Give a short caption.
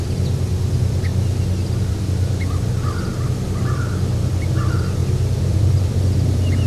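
A steady low engine hum, like a motor running at idle, with several short bird calls scattered over it.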